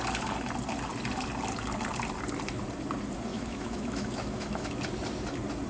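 Water draining from a plastic strainer of cooked instant noodles back into a pot of hot water: a steady trickle with many small drips.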